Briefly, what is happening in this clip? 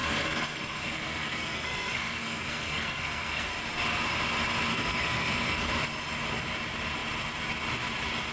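Large vertical sawmill band saw running, a steady mechanical drone with a high whine. It grows louder in stretches.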